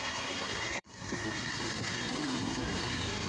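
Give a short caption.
Street traffic heard from a moving vehicle: a steady engine rumble and road noise.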